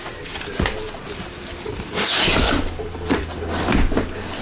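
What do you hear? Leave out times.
Cardboard case of shrink-wrapped trading-card boxes being opened and lifted off by hand.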